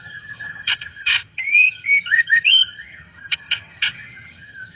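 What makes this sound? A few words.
shama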